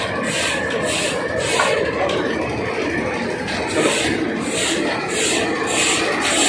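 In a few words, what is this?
voices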